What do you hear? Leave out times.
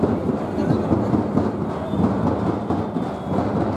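A group of dappu frame drums beaten with sticks in a fast, steady, loud rhythm, with crowd voices mixed in.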